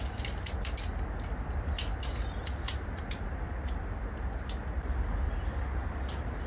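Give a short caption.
Shock-corded poles of a collapsible camp chair clicking and rattling as they are unfolded and slotted into the frame's hub.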